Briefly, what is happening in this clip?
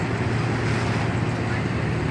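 An SUV engine running at a steady low idle as the Toyota Land Cruiser Prado creeps down a steep steel ramp, with scattered voices of onlookers and a few light clicks.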